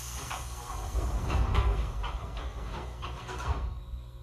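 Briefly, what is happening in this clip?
Pneumatic sliding doors of a 205-series commuter train working at a station stop.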